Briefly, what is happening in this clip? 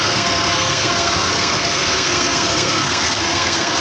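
Farm tractor's diesel engine running steadily while the tractor is driven, heard up close from the driver's seat.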